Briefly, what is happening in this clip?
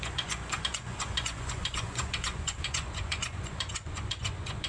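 A hydraulic shop press forcing the gears onto an AMR 500 supercharger's shafts.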